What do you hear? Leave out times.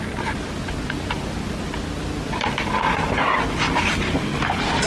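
Hands handling an open picture book held close to the microphone: soft paper rustling and fingers scraping on the pages.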